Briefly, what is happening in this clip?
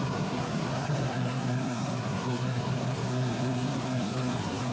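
Steady low rumble and hum.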